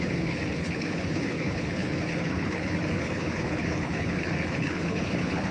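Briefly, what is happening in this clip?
Engine of a portable concrete mixer running at a steady speed, a constant low hum with a dense mechanical noise over it.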